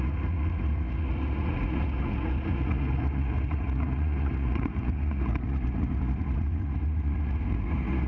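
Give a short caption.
ATV engine running under way, heard from on board the machine: a steady low drone whose pitch rises and falls several times as the throttle changes.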